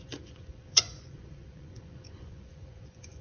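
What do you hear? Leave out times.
Three sharp metallic clicks.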